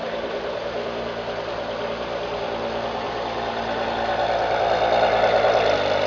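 Ferrari 599 GTO's V12 engine idling steadily, getting somewhat louder in the second half.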